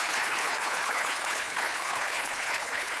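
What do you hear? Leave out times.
Audience applauding: a steady round of clapping from a large crowd.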